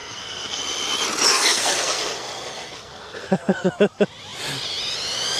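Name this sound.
RC car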